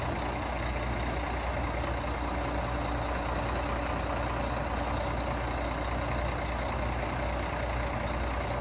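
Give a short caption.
Scania truck's diesel engine idling steadily.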